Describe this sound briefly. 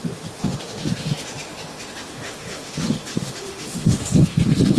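Pug puppies scrabbling and play-fighting on a concrete floor: a steady patter of claw scratches and clicks.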